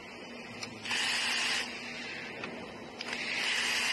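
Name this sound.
drill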